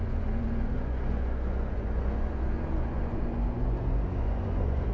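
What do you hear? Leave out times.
BMW R1200GS Adventure's boxer-twin engine running steadily while riding on the open road, with wind rush.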